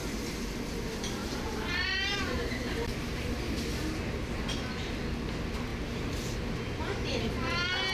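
A cat meowing twice: one short call about two seconds in, and another starting near the end.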